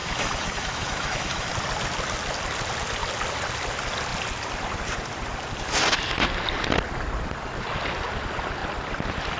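Snowmelt trickling down a small rivulet along a dirt trail, a steady running-water sound. A few sharp knocks about five and a half and six and a half seconds in.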